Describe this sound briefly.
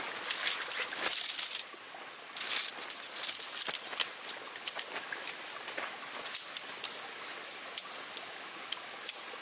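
Nylon tent fabric rustling and crinkling as it is unfolded and spread out by hand.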